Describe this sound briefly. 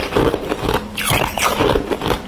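Hard clear ice being bitten and chewed, a dense, continuous run of sharp crunches and cracks.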